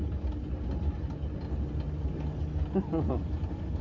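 A steady low rumble and hum of building machinery, with a brief voice about three seconds in.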